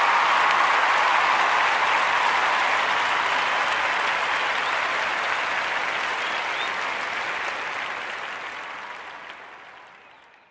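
Crowd applause, a dense steady clapping that fades out gradually over the last few seconds and stops shortly before the end.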